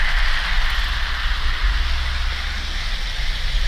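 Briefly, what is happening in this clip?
Steady hiss from a Hornby Live Steam OO gauge A4 model steam locomotive running along the track, over a low rumble of wind on the microphone.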